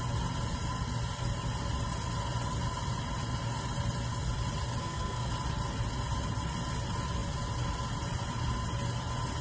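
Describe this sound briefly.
Red metal electric fan running steadily: an even motor hum with the rush of moving air.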